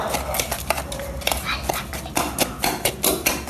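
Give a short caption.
Wire hand whisk stirring a dry cake mix of flour and brown sugar in a pan, its wires clicking and scraping against the pan in quick, irregular runs of taps.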